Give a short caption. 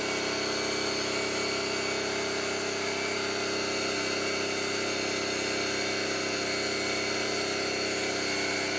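Shop air hose blowing compressed air over an 8-inch woofer cone to clear off scraped foam-surround residue, a steady hiss over a steady mechanical hum.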